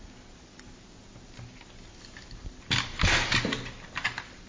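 Hard plastic clicking and clatter as a replacement wheel is slid onto the robot mop's drive axle and pressed against the plastic chassis: light handling clicks, then a loud clatter about three seconds in, followed by a few smaller clicks.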